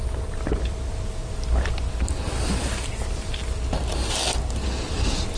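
Close-miked handling sounds at a plastic tray: a sharp knock a little under half a second in, scattered light clicks and scrapes, and a brief rustle of a paper tissue in the hand about four seconds in, over a steady faint hum.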